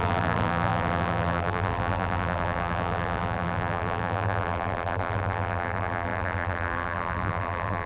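Double-decker coach's diesel engine running steadily, cutting in abruptly just after the start.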